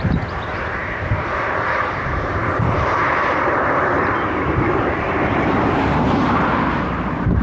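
Distant steam locomotive working hard up a grade: its exhaust blends into a steady roar that swells as it nears. Wind buffets the microphone at the start and again near the end.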